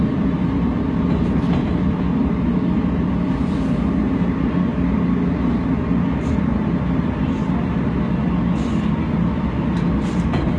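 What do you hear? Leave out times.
A steady low rumble, like machinery or a large fan running.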